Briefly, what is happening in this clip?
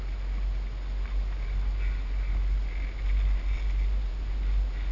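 Wind rumbling on an action camera's microphone, a steady low buffeting that swells and dips.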